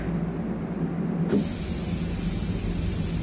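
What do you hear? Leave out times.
Tool change on a Tormach PCNC 1100 CNC mill: a knock and several clicks as the tool holder is taken out of the spindle and a new end mill is fitted. Stretches of steady hiss come and go.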